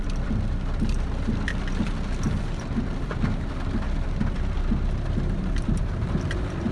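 Heavy rain on a car's roof and windscreen, heard from inside the cabin: a steady hiss with scattered ticks of individual drops, over the low rumble of the vehicle driving on a wet dirt road.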